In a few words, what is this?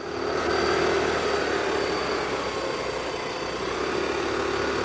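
vehicle engine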